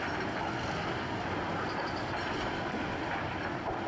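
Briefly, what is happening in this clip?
Drilling rig's diesel engine and hydraulics running steadily while the kelly bar is lowered into the steel casing.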